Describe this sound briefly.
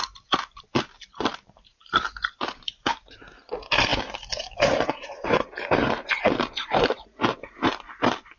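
Close-miked crunching and chewing of ice coated in passion fruit pulp.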